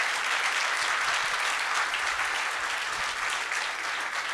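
Audience applauding, a steady clapping that eases off slightly toward the end.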